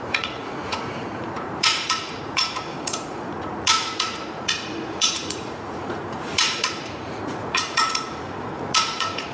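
Click-type torque wrench and socket tightening the flexplate bolts of a 5.3 L LS V8 to 37 foot-pounds: sharp metallic clicks at uneven spacing, one or two a second, some in quick pairs and some with a short metallic ring.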